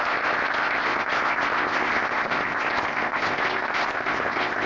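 Audience applauding: many people clapping together, dense and steady.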